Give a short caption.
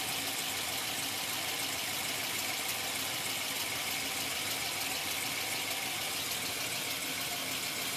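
Pontiac GTO's LS2 V8 idling steadily, heard from beneath the car, with a ticking over the engine note. The tick is louder than the valve-train tick of its larger cam, and the owner has found no exhaust leak to explain it.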